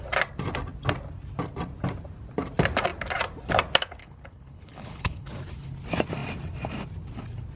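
Loose gravel clattering and scraping as pebbles are pushed and scooped by a gloved hand, in an irregular run of clicks and rattles.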